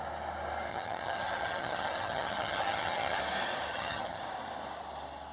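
Two-car diesel passenger train crossing a stone-arch railway bridge, its wheels and engine rising in level to a peak in the middle and fading as it moves away.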